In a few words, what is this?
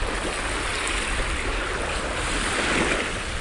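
waves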